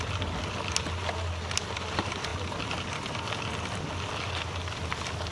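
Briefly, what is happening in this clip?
Wind buffeting the microphone over the steady hiss and crunch of bicycle tyres rolling on a gravel road.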